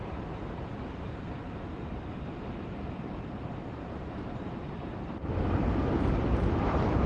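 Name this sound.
jet airliner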